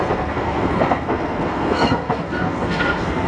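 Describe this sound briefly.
Kintetsu 1021 series electric train running at speed, heard from inside the car: a steady rumble of wheels on rail with scattered clicks over rail joints.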